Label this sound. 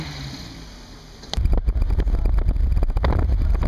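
car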